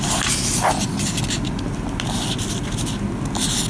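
A sheet of paper being folded and creased by hand: a few short crisp paper sounds in the first half, then light rustling.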